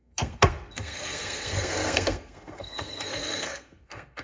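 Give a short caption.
Hands working at the black plastic brace over a Sea-Doo personal watercraft's engine bay.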